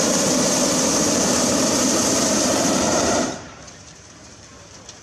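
Hot-air balloon propane burner firing with a loud, steady roar, shut off abruptly about three seconds in; a few faint ticks follow.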